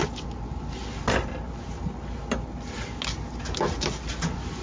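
Knife cutting oyster mushrooms into chunks on a paper plate: a handful of separate taps of the blade about a second apart, the sharpest a little before four seconds in.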